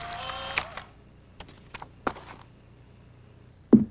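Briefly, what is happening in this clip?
Instant camera taking a picture.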